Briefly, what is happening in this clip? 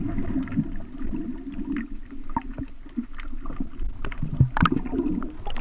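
Muffled underwater rumbling and bubbling of sea water against an action camera's waterproof housing, with many small knocks and clicks.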